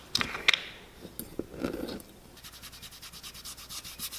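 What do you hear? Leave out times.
Hand work on a rubber shoe sole in a cobbler's shop: light rubbing, scraping and small clicks.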